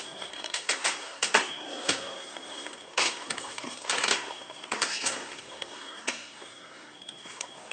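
Irregular knocks and clatter at an elevator doorway as a manual wheelchair rolls across the door sill, over a faint steady high-pitched tone.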